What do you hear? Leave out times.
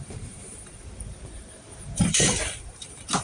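Multipro MIG-MAG 200S G-SP inverter welder being switched on.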